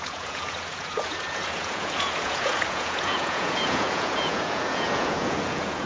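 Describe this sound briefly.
Ocean waves washing on a shore.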